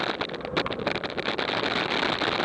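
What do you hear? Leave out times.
Muffled wind and road-surface noise from a bicycle descending a paved road at about 16 mph, recorded by a bike-mounted action camera, with frequent small irregular clicks and knocks throughout.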